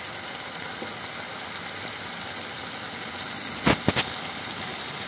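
Tomato and roasted-pepper puttanesca sauce sizzling steadily in a frying pan, with two sharp clicks in quick succession a little past three and a half seconds in; the sizzle stops abruptly near the end.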